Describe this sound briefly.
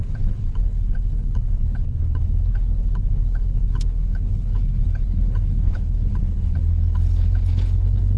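Steady low road and engine rumble inside a moving car's cabin.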